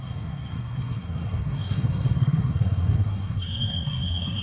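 Steady low engine rumble, like a motor vehicle running. Near the end there is a thin, high whistle about a second long.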